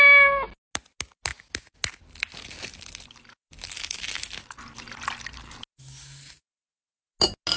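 A cat's meow at the start, then a run of sharp taps and crackling as an eggshell is cracked and picked apart with tweezers. Near the end an electric hand mixer starts, whirring with a high whine as its beaters whisk egg yolk.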